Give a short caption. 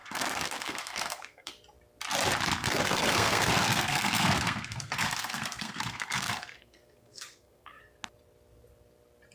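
A plastic bag of cauliflower florets crinkling.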